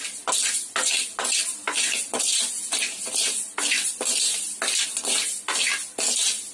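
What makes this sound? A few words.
spoon in pan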